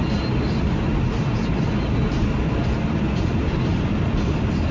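Steady low rumble of a car driving on a winter road, heard from inside the cabin: tyre and engine noise with no distinct events.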